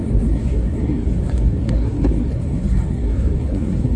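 Airbus A320 cabin noise heard from a window seat: a steady low rumble of the jet engines and the airliner rolling on the runway, with a single short click about two seconds in.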